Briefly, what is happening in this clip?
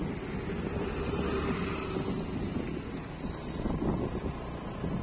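Wind rumbling on a phone microphone over outdoor street noise, a steady low roar with no distinct events.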